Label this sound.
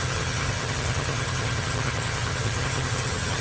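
tractor engine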